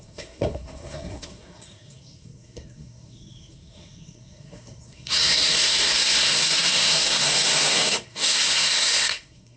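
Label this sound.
cordless drill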